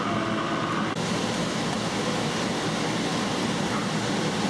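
Steady loud rushing noise of inflatable bounce-house blowers, with an abrupt change about a second in.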